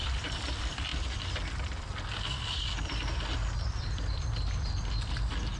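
Birds singing in short chirps and phrases over a steady low rumble, with a few sharp clicks of footsteps from the walker.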